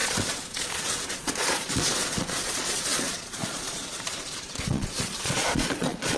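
Clear plastic wrap around a computer monitor crinkling and rustling as hands grip and shift the wrapped screen inside its cardboard box, with a few dull knocks about four and a half seconds in.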